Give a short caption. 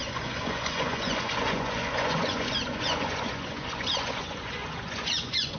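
Deer splashing through shallow pond water, with birds chirping throughout.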